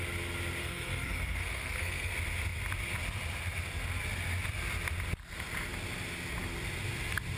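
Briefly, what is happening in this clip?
Steady drone of a small single-engine propeller plane's engine with rushing air, heard from inside the cabin.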